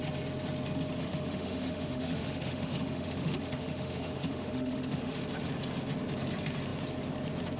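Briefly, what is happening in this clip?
Ford 8N tractor's four-cylinder flathead engine running steadily on its replacement carburetor while pulling a box blade, with a gritty crunch of gravel under the blade.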